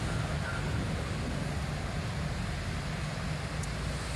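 Steady low rumble as a small cargo ship is driven under its own power onto the beach to be run aground, mixed with wind buffeting the microphone.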